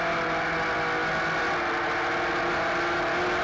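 FPV racing quadcopter's brushless motors (DYS Samguk 2300KV) and propellers whining in flight, heard from the drone's onboard camera. The whine is loud and steady, shifting slightly in pitch with the throttle.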